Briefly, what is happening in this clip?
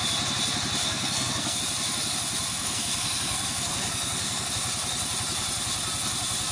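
Engine-driven sawmill band saw running steadily while a log on the carriage is pushed through the blade.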